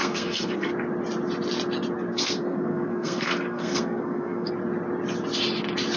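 Pages of a handmade junk journal of mixed papers being turned by hand: faint, scattered paper rustles and soft ticks, over a steady low hum.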